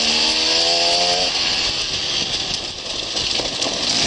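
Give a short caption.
Enduro motorcycle engine heard from on the bike, repeatedly revving up in rising pitch and easing back off as it is ridden over rough ground. A steady rush of wind noise on the microphone runs underneath.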